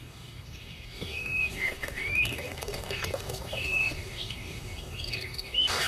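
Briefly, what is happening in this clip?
Outdoor nature sounds: birds chirping.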